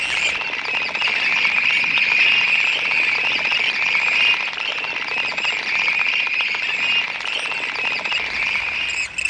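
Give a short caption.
A dense, steady chorus of high calls from the marsh, strongest in one narrow high band.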